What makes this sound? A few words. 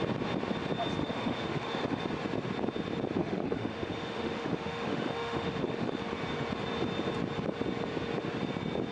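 boat engine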